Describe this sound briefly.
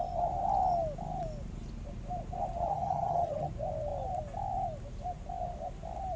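Doves cooing: a long run of short, low coo notes in quick phrases, repeated with brief pauses, typical of a dove's bowing-coo display.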